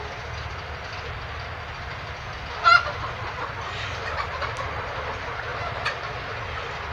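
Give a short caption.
A large flock of Golden Misri chickens.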